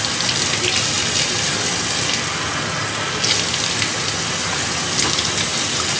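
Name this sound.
water tap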